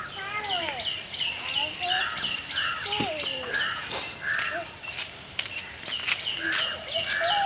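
Rural outdoor ambience: birds calling again and again over a steady high-pitched hum.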